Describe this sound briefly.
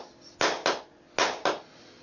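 A steel hammer head being fixed on its new wooden handle.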